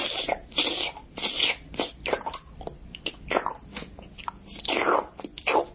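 Cat lapping water from an open glass fish tank: a quick run of wet tongue laps, about three a second.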